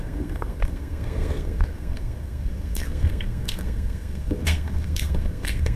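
Close-miked mouth sounds of someone chewing soft cake. In the second half a paper cupcake liner crackles as it is peeled off, and a bite follows, all over a steady low hum.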